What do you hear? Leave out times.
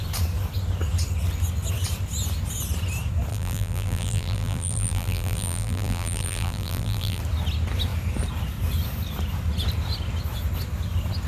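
Many small birds chirping and calling in short high notes.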